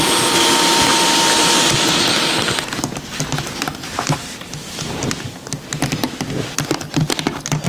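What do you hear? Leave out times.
Dyson V11 cordless stick vacuum running.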